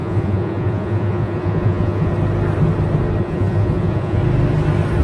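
A steady low rumble and hum with no distinct events.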